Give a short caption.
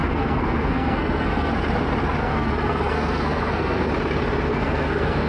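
Black Hawk-type military helicopter flying overhead in a circle.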